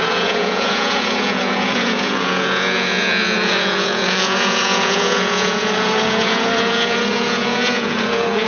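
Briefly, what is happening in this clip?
A pack of four-cylinder dirt-track stock cars racing around the oval, several engines running together.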